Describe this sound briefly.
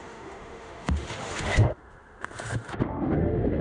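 A whitewater kayak capsizing and its paddler attempting a roll, heard from a camera on the boat as it goes under.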